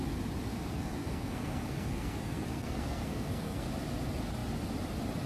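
Wide, low river waterfall rushing steadily over its rock ledge: a constant rushing noise, heaviest in the low end, that does not change.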